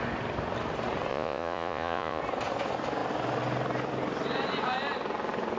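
Helicopter flying overhead, its rotor chop running steadily, with crowd voices underneath.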